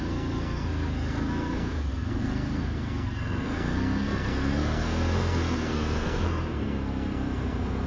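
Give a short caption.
ATV engine running under load as the quad is ridden over snowy ground, its pitch rising and falling again and again with the throttle.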